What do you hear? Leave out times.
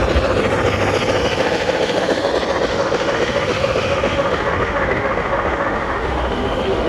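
LGB-scale (1:22.5) model trains running on the layout's track: a steady rolling rattle of wheels on rail, with faint high squealing glides.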